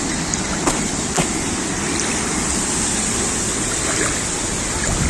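Gusty wind and small waves lapping at a sandy lake shore, a steady rushing noise. Two short sharp clicks come about a second in, half a second apart, and a gust rumbles louder on the microphone near the end.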